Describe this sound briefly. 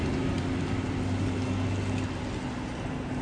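Diesel locomotives running at a distance: a steady low rumble whose engine tones hold and shift a little in pitch.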